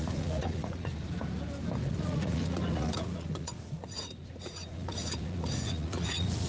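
A knife chopping queenfish into pieces on a wooden log chopping block: irregular sharp knocks of the blade on the wood, with scraping between them, over steady background noise.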